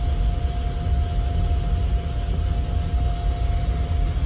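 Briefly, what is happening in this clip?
Steady low rumble and hum inside a 285-series sleeper train compartment, with a faint steady tone over it for most of the time.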